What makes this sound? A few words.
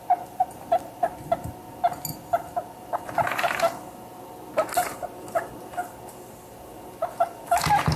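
guinea pig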